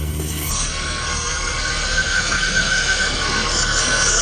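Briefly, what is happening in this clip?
Twin 80mm electric ducted fans of a model A-10 jet whining steadily on the ground as it taxis.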